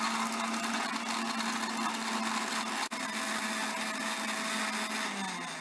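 Electric countertop blender running at full speed, blending milk and ice, with a momentary break about three seconds in. Near the end it is switched off and the motor's pitch falls as it winds down.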